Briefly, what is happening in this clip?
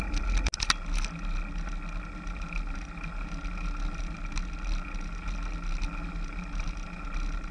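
Loud, steady rumble of wind and road noise on a camera carried on a moving road bicycle, with many small knocks and rattles.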